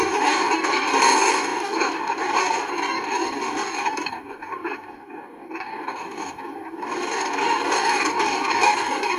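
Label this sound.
roller coaster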